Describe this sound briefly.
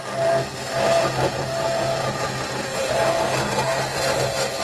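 Vertical bandsaw running steadily, its blade cutting through a mandrel-bent thin-wall stainless steel exhaust header tube.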